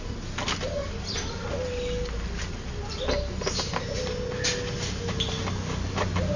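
Doves cooing over and over, a string of short low coos, with sharp clicks and knocks from plastic bottles being handled.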